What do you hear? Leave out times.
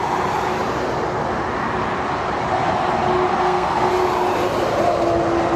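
Airbus A319-112 airliner on final approach, its CFM56 turbofan engines passing low overhead.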